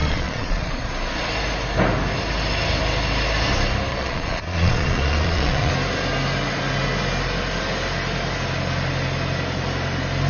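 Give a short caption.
Diesel engine of a wheel loader running as it works.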